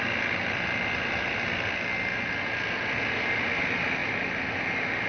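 Steady machinery noise at a constant level, with a thin, unchanging high whine running through it.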